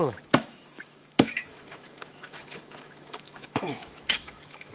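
A short shout, then two sharp knocks of a tool striking dead mangrove wood as it is broken open for mangrove worms, followed by scattered faint clicks and crackles of the wood.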